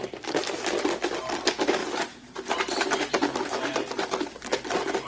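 Plastic food-storage containers and lids clattering and knocking against each other as they are handled and stacked: a quick, uneven run of light clicks, with a short lull about two seconds in.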